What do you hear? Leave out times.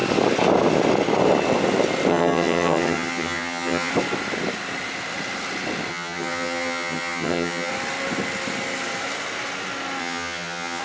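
Excavator engine running steadily under load, with repeated bursts of scraping and rattling as the machine works the earth and loads a truck.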